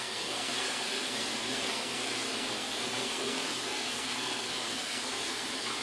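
Hering stainless steel toilet flushing from its sensor flushometer: a steady, loud rush of water swirling through the bowl, beginning to ease near the end.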